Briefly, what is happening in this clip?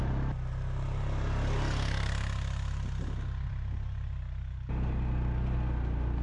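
Four-wheeler (ATV) engine running steadily as it drives through snow, towing a trailer that packs down the trail. It is heard mostly from on board, and the engine note shifts abruptly a few times.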